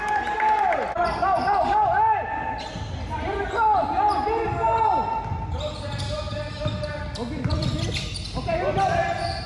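Basketball game play on a hardwood gym floor: sneakers squeaking in short, repeated squeals and the ball bouncing, with voices calling out in the hall.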